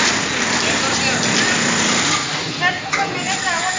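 Indistinct voices in the background over outdoor noise, with a steady low hum that fades out about halfway through.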